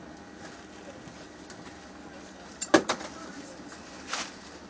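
Handling of an animal transport crate over the steady hum of an aircraft cargo hold: a quick cluster of sharp knocks about three seconds in, then a brief rustle a little later, likely the plastic bag.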